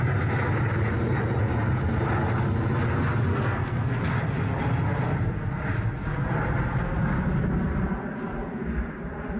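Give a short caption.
Boeing 737-800 jet engines at takeoff thrust as the airliner climbs out directly overhead: a loud, steady jet rumble that grows duller as the aircraft moves away.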